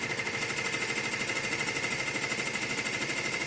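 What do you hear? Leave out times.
Hydraulic press pump running with a loud rapid chatter and a steady high whine while the ram squashes an apple to pulp.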